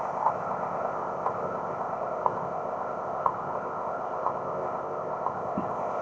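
SuperSonic SC-3201BT boombox radio tuned to a shortwave time-signal station, playing short second ticks, one each second, over steady shortwave hiss.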